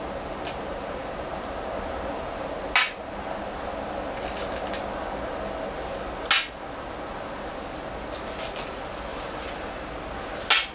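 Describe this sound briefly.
Go stones set down on a wooden go board.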